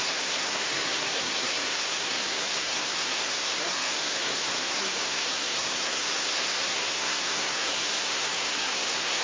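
Waterfall pouring down a steep rock face and splashing over boulders: a steady, even rush of falling water.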